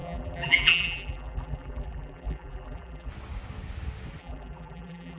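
Baby macaque giving one short squeal that rises steeply in pitch, about half a second in. Low rumble and soft knocks run underneath.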